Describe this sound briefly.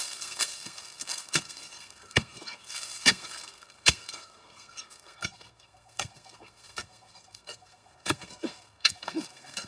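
Forest ambience with a bird's short chirps repeating steadily and high insect-like tones.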